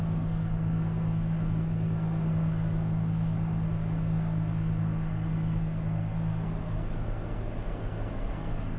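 Tractor engine and PTO-driven pull-type mower conditioner running steadily under load while cutting standing rye, heard from inside the tractor cab: an even, loud mechanical hum. The higher part of the hum drops away about six and a half seconds in.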